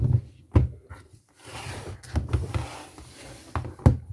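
Hardcover picture books being handled and shifted on a table: several knocks as they are set down, the sharpest near the end, with a sliding rustle across the surface through the middle.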